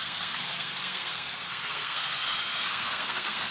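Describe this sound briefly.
H0-scale model train running on the layout's track: a steady whirring rush of the locomotive's motor and its wheels rolling on the rails, swelling a little mid-way.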